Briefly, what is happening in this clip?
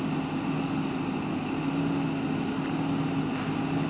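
Diesel engine of a JCB backhoe loader running steadily at one pitch while the backhoe works rubble.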